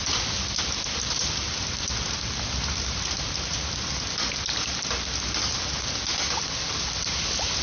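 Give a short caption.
Rain falling on wet stone paving and shallow puddles: a steady patter made of many separate drop ticks.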